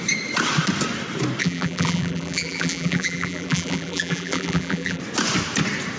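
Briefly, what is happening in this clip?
Badminton rally.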